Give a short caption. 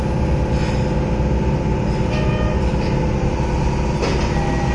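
Steady hum of a Kobe Municipal Subway 3000-series car's onboard equipment while the train stands at a station, heard from inside the car.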